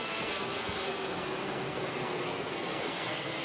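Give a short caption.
Boeing 747's four jet engines on landing approach passing low overhead.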